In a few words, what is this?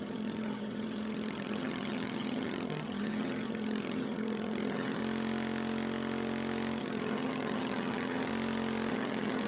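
tractor engine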